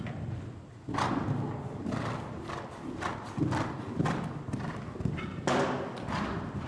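A horse cantering on soft sand arena footing, its hoofbeats landing as dull thuds. About five and a half seconds in there is a louder thud as it lands over a jump.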